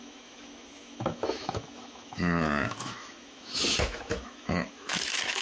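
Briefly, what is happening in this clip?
Cardboard box and plastic packaging being handled to work a boxed toy grapple launcher loose.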